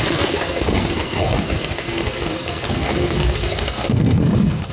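Fireworks going off: a dense, continuous crackle and rumble from ground fountains and shells firing, with a louder low boom about four seconds in.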